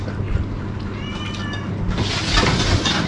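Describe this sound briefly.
A cat meowing off camera.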